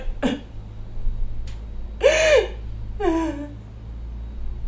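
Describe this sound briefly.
A person sobbing: a few short gasping breaths.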